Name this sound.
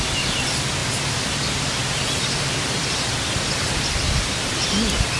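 outdoor ambience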